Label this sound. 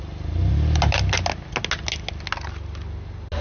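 car tyre crushing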